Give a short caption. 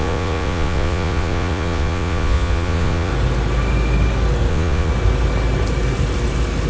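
A grapple saw truck's engine running steadily under heavy, pouring rain.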